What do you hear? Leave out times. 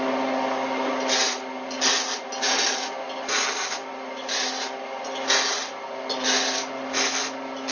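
MIG welder tack welding a steel wheel centre into a tractor rim, each tack a short crackling hiss of the arc.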